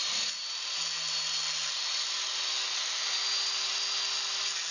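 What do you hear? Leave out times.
Angle grinder cutting through a KX250 dirt bike's steel drive chain.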